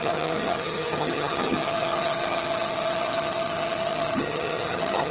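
Homemade 3D printer's stepper motors whining as the print head makes short moves, in held tones that jump in pitch or stop every second or so, with small clicks at the changes of direction.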